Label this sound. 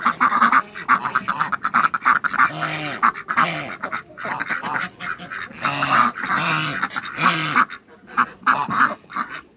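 duck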